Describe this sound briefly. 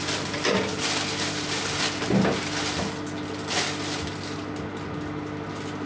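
Microwave oven running with a steady hum while water boils inside a microwave boiling cooker.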